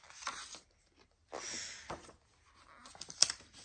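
Paper pages of a thin paperback book being turned by hand: a few soft rustling swishes, then a sharp click about three and a half seconds in.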